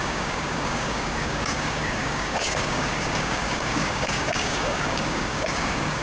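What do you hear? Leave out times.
Crisp clicks of golf clubs striking balls on a driving range: about seven sharp strikes at uneven intervals, some nearer and louder than others, over a faint steady hiss.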